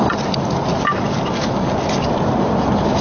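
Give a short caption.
A knife being batoned through a short round of wood to split it.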